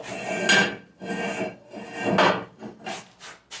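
Steel parts of a homemade belt-sander frame being handled: scraping, then two loud metallic clanks, one just under a second in and one past two seconds, followed by a few lighter knocks near the end.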